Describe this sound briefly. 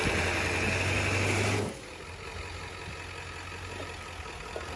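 Pickup truck engine revving hard under load while it tows an enclosed trailer through loose dirt.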